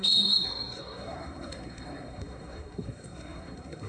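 A short, high, steady whistle blast near the start, then echoing gym background with faint voices and a soft knock on the mat about three seconds in.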